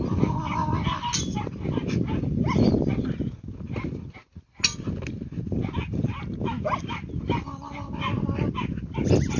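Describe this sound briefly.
Dog barking repeatedly over a dense low rumble.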